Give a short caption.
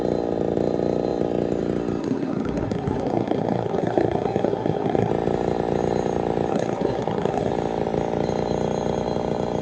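Ported Poulan 245A two-stroke chainsaw running steadily on its own, its engine pitch wavering slightly a couple of times.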